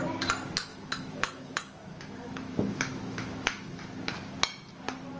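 Repeated sharp clinks and taps of kitchenware against a ceramic mixing bowl as minced garlic and ginger are added, about a dozen in irregular succession with a short pause midway.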